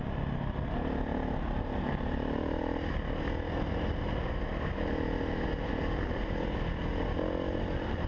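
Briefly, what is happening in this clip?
KTM 350 EXC-F's single-cylinder four-stroke engine running hard off-road, its revs rising and falling again and again as the throttle is opened and shut.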